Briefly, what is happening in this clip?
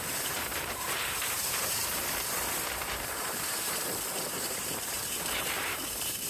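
Skis running downhill over hard-packed groomed snow.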